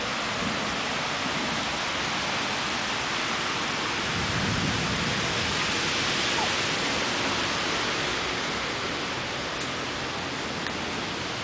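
Steady rain, with a low rumble of thunder swelling about four seconds in.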